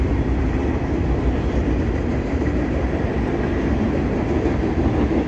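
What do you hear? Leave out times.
Freight train cars, covered hoppers and tank cars, rolling past: a steady rumble and clatter of steel wheels on the rails.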